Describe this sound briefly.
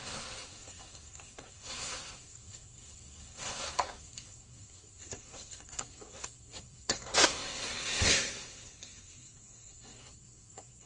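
Long-poled harvesting sickle (egrek) working at the crown of an oil palm.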